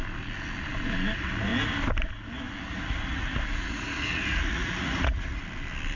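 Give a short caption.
Motocross dirt bike engine at race pace, revving up and dropping back again and again through gear changes and throttle blips, with wind noise on an onboard action camera. A couple of sharp knocks come from the bike over the rough track.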